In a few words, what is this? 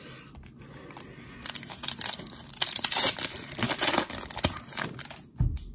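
card pack wrapper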